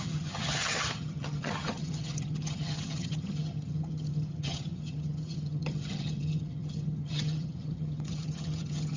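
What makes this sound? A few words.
breadcrumbs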